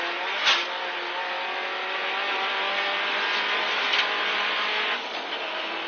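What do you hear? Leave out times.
Subaru Impreza WRX STI rally car's turbocharged flat-four engine, heard from inside the cabin at full stage pace: the revs climb and drop again and again through gear changes and braking. Several short bursts of louder noise break through over the engine.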